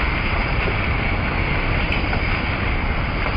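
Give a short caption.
Steady night insect chorus over the hiss of a trail camera's microphone.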